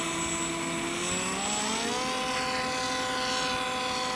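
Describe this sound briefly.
Skywalker Sirius RC plane's electric motor and propeller whining steadily in flight.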